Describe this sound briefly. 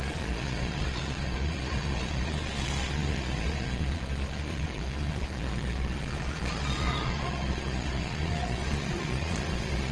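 Freight train of covered hopper cars rolling past, a steady low rumble of steel wheels on the rails.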